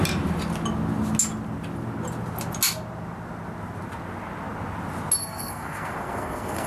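Steel expansion tank being handled and shifted on a wooden stump: a few sharp knocks and a light metallic clink against a steady background rumble, with a low hum fading out over the first few seconds.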